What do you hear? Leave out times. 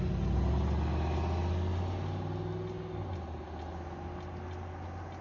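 The 1993 Cadillac Allante's 4.6-litre V8 running steadily and slowly growing louder.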